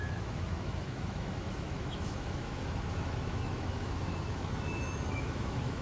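Steady low rumble of a Transjakarta bus standing at the platform together with street traffic.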